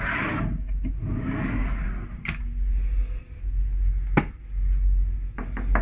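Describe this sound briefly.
Cabin drawers and cupboard doors being handled.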